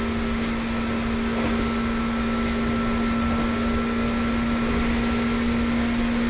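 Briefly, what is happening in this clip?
Seibu 2000 series field-chopper electric train running at a steady speed, heard from inside the passenger car. An even running noise carries a steady hum that holds one pitch, with the air conditioning running at full.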